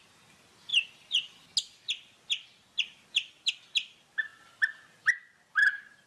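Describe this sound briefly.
White-rumped shama (murai batu) singing.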